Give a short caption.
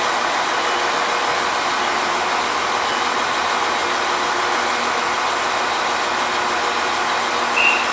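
NIR CAF 4000 Class diesel multiple unit idling at the platform, a steady engine and equipment hum with several held tones.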